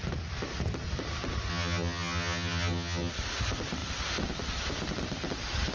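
Fireworks display in a dense barrage: a rapid, unbroken run of deep booms, sharp bangs and crackling as many shells launch and burst together.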